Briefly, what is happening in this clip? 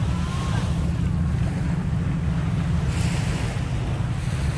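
Wind buffeting the microphone.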